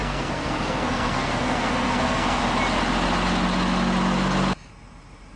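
Fire trucks' engines running, a loud steady rumble with a low hum that grows stronger about two and a half seconds in. The sound cuts off suddenly near the end, leaving a much quieter steady rushing noise.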